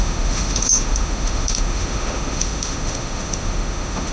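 Light clicks and clinks of a metal link watch bracelet being turned over in the fingers, with one sharper click about a second in.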